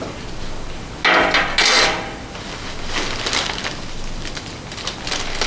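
A cellophane-wrapped bouquet being handled and rustled, with two short, louder crackles about a second and two seconds in.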